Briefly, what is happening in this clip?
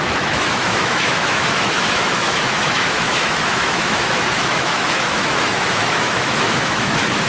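Hail and heavy rain falling hard onto pavement during a severe hailstorm: a loud, dense, steady hiss of countless small impacts.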